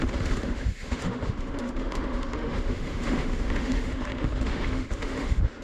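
NS Bikes Synonym full-suspension mountain bike ridden fast down rocky dirt singletrack: wind rushing on the camera microphone over the rumble of tyres on dirt and rock, with many small clacks and rattles as the bike hits stones and roots. The rush drops off briefly about half a second in and again near the end.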